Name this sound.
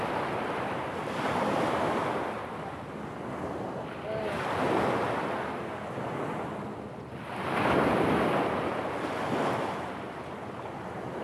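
ocean waves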